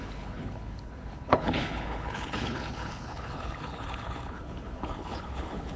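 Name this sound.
plastic container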